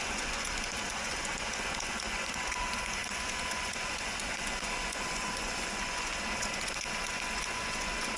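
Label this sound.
helicopter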